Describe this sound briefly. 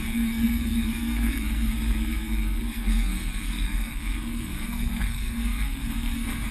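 Wind rumbling on the microphone of a sailboat under way, over the rush of water along the hull and a steady low hum.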